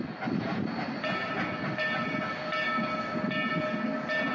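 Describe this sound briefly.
Narrow-gauge steam locomotive 493, a K-37 2-8-2, approaching with a log train, steam hissing and the sound growing louder as it nears.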